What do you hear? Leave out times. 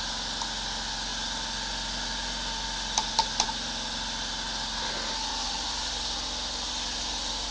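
A high-pressure sewer jetter's engine-driven pump running steadily.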